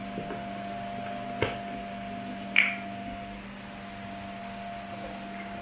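Handling of a soft plastic grape-juice pouch as its spout is opened: a few sharp clicks, the loudest about one and a half and two and a half seconds in, over a steady background hum. Near the end the juice is poured through a plastic funnel into a glass gallon jug.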